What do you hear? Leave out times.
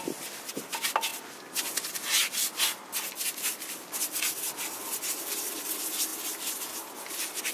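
A detailing brush scrubbing a wet brake caliper. The bristles make faint, irregular scratchy strokes, with a few sharp clicks along the way.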